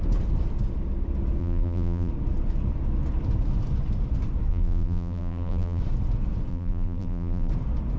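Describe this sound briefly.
A car driving steadily at road speed, heard from inside the cabin: an even, low rumble of tyres on asphalt and engine hum with no sharp events.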